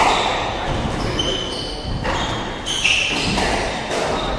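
A squash ball struck by rackets and hitting the walls of the court, each hit a sharp smack that rings in the court. There are hits near the start, at about two seconds and at three seconds, with brief high squeaks from shoes on the wooden floor between them.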